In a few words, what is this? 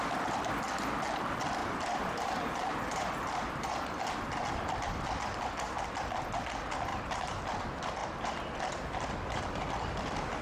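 horse hooves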